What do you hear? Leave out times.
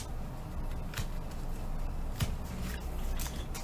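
Baseball trading cards being flipped through and handled in gloved hands.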